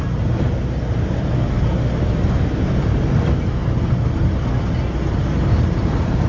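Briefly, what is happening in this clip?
Engine and road noise of a moving safari vehicle, heard from inside.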